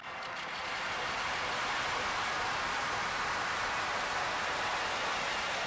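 Loud, harsh static-like noise from heavily distorted, effect-processed logo audio. It swells in over the first second, holds steady, and cuts off abruptly near the end.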